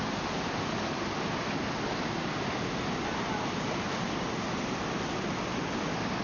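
Whitewater rapids rushing over boulders: a loud, steady churning roar of fast water.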